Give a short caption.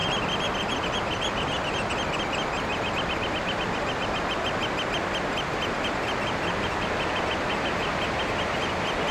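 Outdoor shoreline ambience: a steady hiss of wind and water, with a rapid, high-pitched animal chirring that runs on without a break.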